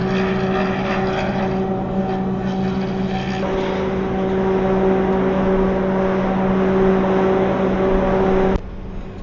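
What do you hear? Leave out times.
Steady industrial machinery drone: a low hum with overtones over a wash of mechanical noise.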